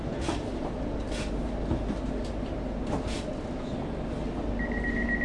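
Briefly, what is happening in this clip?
Passenger doors of a London Overground Class 710 electric train at a station stop, over the train's steady hum.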